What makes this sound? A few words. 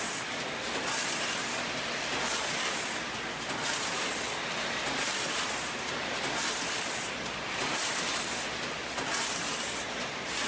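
packaging machine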